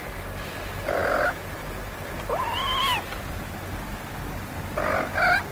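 Cats play-wrestling, giving three short calls. The middle call is a high meow that rises and then holds, about two and a half seconds in.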